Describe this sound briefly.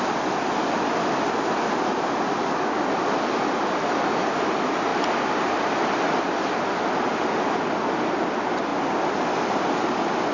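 Steady rush of sea surf mixed with wind noise on the microphone, even and unbroken throughout.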